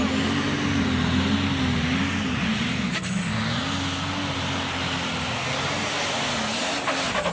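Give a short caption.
Turbocharged diesel engine of a John Deere pulling tractor at full throttle under load on the pull track, its note wavering up and down.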